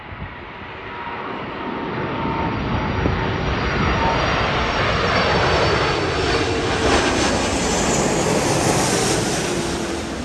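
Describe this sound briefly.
Airbus A330 twin-jet airliner on landing approach, its engine noise building as it passes low overhead.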